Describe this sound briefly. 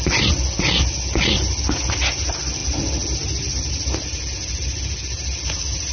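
Steady high-pitched drone of insects calling.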